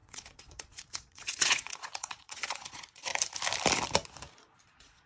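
Foil wrapper of a FIFA 365 trading-card booster pack being opened and crumpled in the hands: a dense crinkling crackle, loudest in two spells about one and a half and three and a half seconds in, dying away near the end.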